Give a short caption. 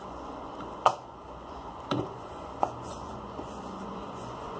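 A small product box being handled: four sharp clicks and taps.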